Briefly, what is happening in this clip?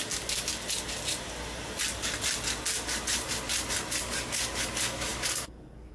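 Hand-twisted spice grinder grinding seasoning onto a raw ribeye steak: a rapid, dry crackling in quick rhythmic twists.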